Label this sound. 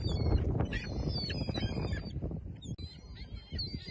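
gull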